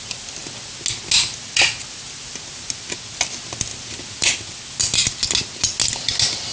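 Flush cutters snipping PLA support material off a 3D print, each cut a sharp snap of breaking plastic: a few scattered snips at first, then a quick run of a dozen or so in the last two seconds.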